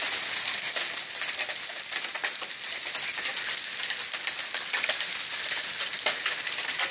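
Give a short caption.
Small hail and rain falling on a concrete driveway.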